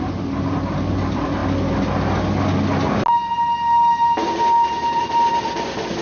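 The Botchan Ressha locomotive's whistle sounds one steady, high-pitched blast about two and a half seconds in, strong for about a second and then fading over the next two. Before it there is a steady rumble of street and engine noise.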